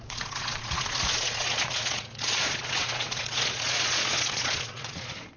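Clear plastic packaging bag crinkling as it is handled, in uneven waves, stopping abruptly near the end.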